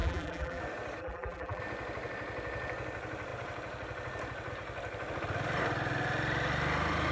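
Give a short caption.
Car engine and tyre noise heard from inside the moving car.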